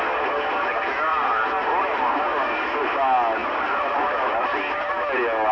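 CB radio speaker playing other stations' voices on a busy channel, several talking over one another, garbled and mixed with static, with the thin, narrow sound of radio audio.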